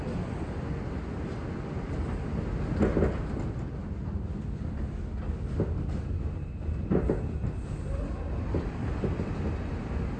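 R142 subway train heard from inside the car as it rolls along the station platform: a steady low rumble of wheels on rail, with a few clunks from the wheels about 2.5, 5.5 and 7 seconds in.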